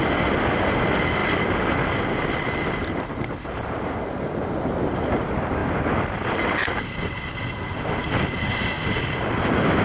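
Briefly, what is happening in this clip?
Wind rushing over the microphone of a camera worn on a paraglider in flight.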